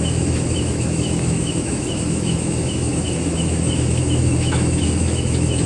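Night insects calling: a steady high-pitched drone with a short chirp repeating evenly about two or three times a second, over a steady low hum.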